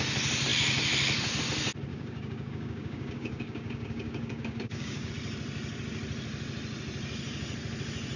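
Angle grinder grinding a steel knife blade for about two seconds, then cut off abruptly. After that, an engine idling steadily in the background.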